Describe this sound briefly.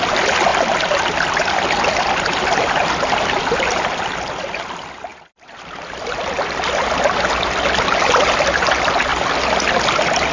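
Underwater ambience: a steady, even rush of water noise.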